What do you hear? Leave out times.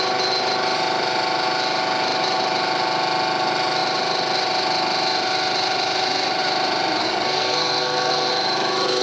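MB 84 hydraulic motor running on its test rig, fed by its hydraulic supply: a steady mechanical hum and whine made of many even tones.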